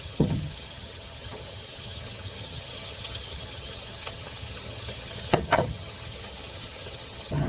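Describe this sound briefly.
Chicken frying in a stainless steel skillet.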